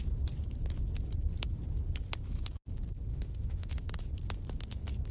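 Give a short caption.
Wood fire crackling in a fireplace: a steady stream of small sharp pops and snaps over a low rumble.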